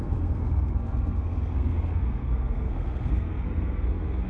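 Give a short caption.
A steady low rumbling drone.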